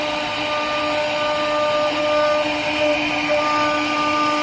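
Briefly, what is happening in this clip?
Two 4.5 kW water-cooled spindles of a CNC router running together while carving relief into a wood board: a steady whine over the hiss of the bits cutting.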